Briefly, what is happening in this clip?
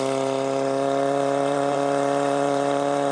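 Portable fire pump engine running flat out at a steady high pitch, pumping water from the tank through the attack hoses to the spray nozzles.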